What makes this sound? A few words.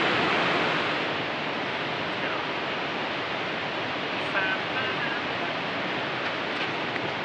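waterfall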